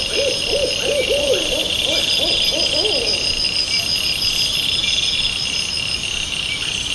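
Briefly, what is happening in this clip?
Night insects, crickets, chirping steadily in several even pulsing rhythms at once.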